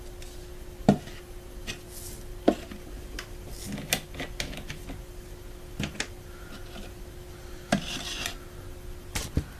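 Handling noises of a paper cup and soda can being picked up and moved on a table: scattered knocks and clicks with a couple of brief rustling hisses, over a steady faint hum.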